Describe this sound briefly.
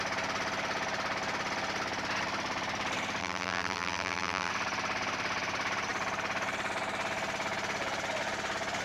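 Fishing boat's diesel engines running steadily and loudly, a fast even clatter under a constant hum.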